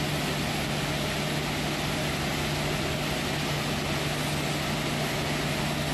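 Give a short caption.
Steady hum of a yacht's onboard machinery: a constant low drone under an even hiss, unchanging throughout.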